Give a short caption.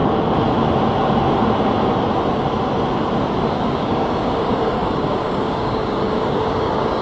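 Touchless automatic car wash machinery running through its cycle.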